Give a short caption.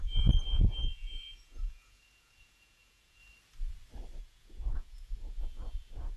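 Low, muffled thumping and rumbling on the microphone, in two spells.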